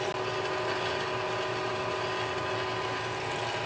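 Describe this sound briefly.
Manual metal lathe running in low gear with a steady gear whine, while an indexable-insert spade drill is fed by the tailstock handwheel and cuts a deep hole into solid bar stock under flood coolant.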